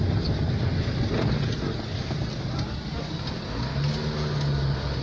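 Car engine and road rumble heard from inside a moving car in city traffic. A short sharp knock sounds about one and a half seconds in, and a low steady drone passes for about a second near the end.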